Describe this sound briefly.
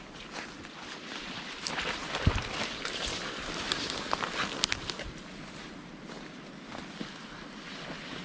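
Footsteps and body brushing through dense forest undergrowth: twigs snapping, leaves, branches and clothing rustling in a steady run of small crackles.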